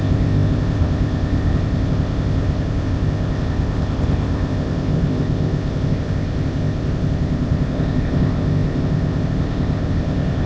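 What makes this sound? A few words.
motorcycle engine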